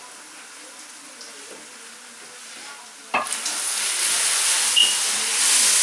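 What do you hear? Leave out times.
Lamb pieces frying in oil in a steel karahi while being browned (bhuna).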